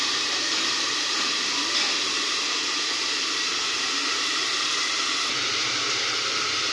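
Steady, even hiss of bottle gourd cooking under a glass lid in a steel kadhai over a lit gas burner.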